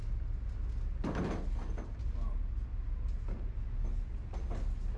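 Steady low machinery hum aboard a river cruise ship, with one dull knock about a second in and a few fainter knocks and voices later.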